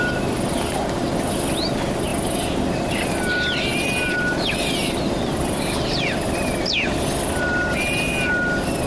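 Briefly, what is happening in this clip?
Bush ambience: insects chirping in a steady, high-pitched pulsing rhythm.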